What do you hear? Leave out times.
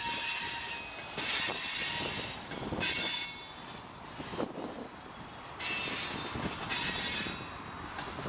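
Freight train cars rolling slowly past: steel wheels on the rails squealing in about six high-pitched bursts over a constant low rumble, with a few sharp clanks from the wheels and couplers.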